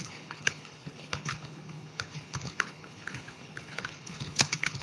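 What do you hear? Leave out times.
Computer keyboard typing: irregular bursts of quick keystrokes with a few short pauses between them.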